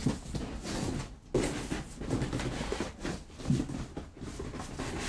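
Cardboard packaging inserts being handled: rustling and scraping, with a few knocks, the sharpest about one and a half seconds in.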